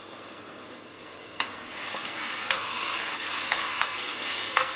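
Shredded cabbage and tomatoes sizzling in a frying pan. About one and a half seconds in, a spoon clicks against the pan and starts stirring, and the stirring scrapes and clicks over the louder sizzle.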